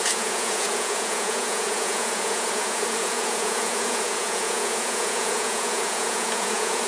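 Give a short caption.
Steady buzzing drone of a large mass of honeybees flying around their disturbed nest as a feral colony is being cut out, with a few short taps.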